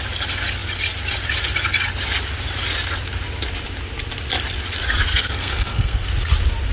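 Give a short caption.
Irregular rustling and crackling of large mustard-green leaves as the plants are handled and pulled up.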